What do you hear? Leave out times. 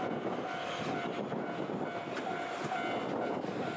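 DE15 diesel-hydraulic locomotive with a Russell snowplow head running away along the track.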